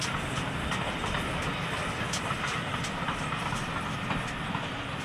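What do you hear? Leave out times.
GWR 2884-class 2-8-0 steam locomotive and its coaches rolling past close by.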